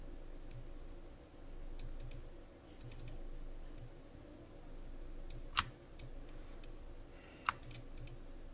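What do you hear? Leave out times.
Computer mouse buttons clicking now and then, about seven sharp clicks spread out, over a faint steady hum.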